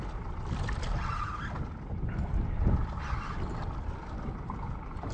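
Wind buffeting the microphone in uneven gusts: a low rumble with a faint hiss above it, strongest about three seconds in.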